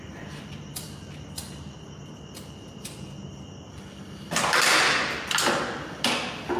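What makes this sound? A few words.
fire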